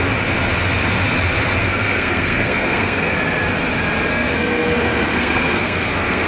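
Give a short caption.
Jet airliner engines at takeoff power, a steady loud rushing noise with faint whines that drift in pitch.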